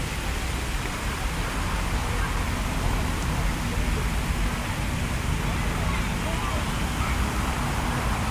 Ventspils, Latvia, at central fountain
Big "sea boat" type fountain with kids playing in it.
13 July 2021, ~21:00